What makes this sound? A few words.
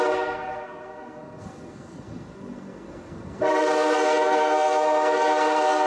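train horn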